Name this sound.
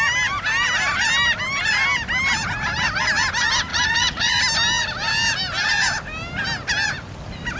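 gull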